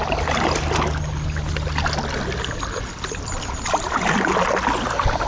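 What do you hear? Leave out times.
Kayak paddle strokes.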